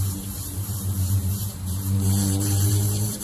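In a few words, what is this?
water spray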